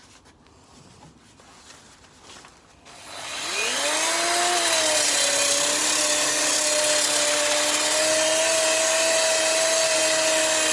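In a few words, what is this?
angle grinder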